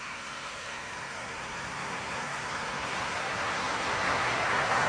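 Jet engine noise from a Boeing 747-400F on its landing rollout, a broad rush with a faint low hum that grows steadily louder.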